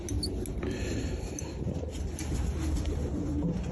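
Pigeons cooing softly, a low wavering hum throughout, with a few short light clicks in the first two seconds from small scissors snipping at a pigeon's crest feathers.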